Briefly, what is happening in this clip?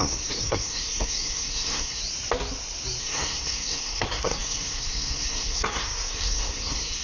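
Firewood being chopped.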